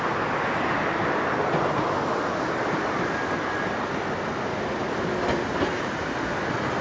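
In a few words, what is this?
electric train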